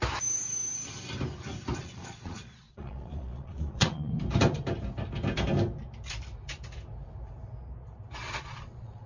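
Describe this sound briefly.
Hand pop-rivet tool fastening an aluminum bed frame: sharp metal clicks and snaps as the handles are squeezed and the rivets set, scattered unevenly.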